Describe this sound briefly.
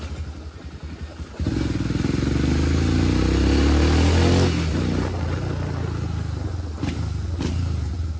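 Motorcycle engine running under way, its revs repeatedly rising and falling as it speeds up and eases off.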